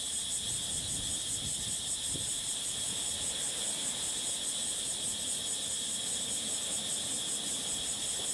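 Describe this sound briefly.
Small ocean waves washing in over shoreline rocks, a steady wash, under a constant high-pitched chorus of insects.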